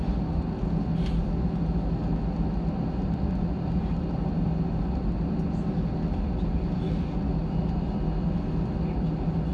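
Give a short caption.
Jet airliner taxiing after landing, heard inside the cabin: a steady low drone of the engines at taxi power and rolling noise, with a constant low hum and a few faint ticks.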